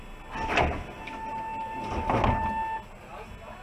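Mercedes-Benz Citaro G articulated bus braking to a near stop. Two sharp air hisses come about a second and a half apart, with a steady high tone between them that stops about three seconds in.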